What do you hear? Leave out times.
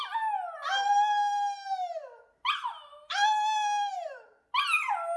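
A Pomsky puppy howling along with a woman who is howling with it.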